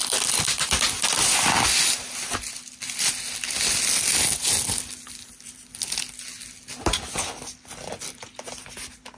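Plastic shrink wrap being torn and peeled off a vinyl LP sleeve, crinkling and crackling, loudest in the first two seconds and again around the middle, then a few scattered crinkles and a single sharp tap about seven seconds in.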